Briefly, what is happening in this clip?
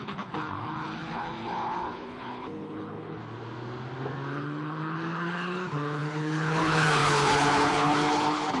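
Race car engines revving hard as cars pass one after another, with quick stepped gear changes and the pitch falling as each car goes by.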